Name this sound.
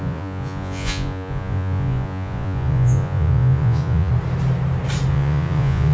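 steel bowl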